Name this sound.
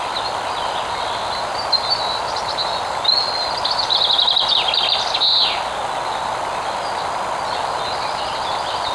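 bird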